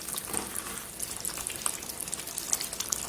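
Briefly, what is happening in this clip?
Fish curry simmering in a kadai, the gravy bubbling steadily, with a few knocks and scrapes of a wooden spatula against the pan as the pomfret pieces are turned over.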